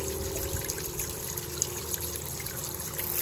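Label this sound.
water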